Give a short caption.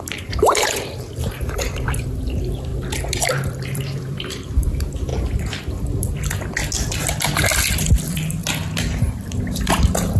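Small irregular drips, splashes and sloshes at a pond's surface as goldfish feed on floating bread, over a low rumble.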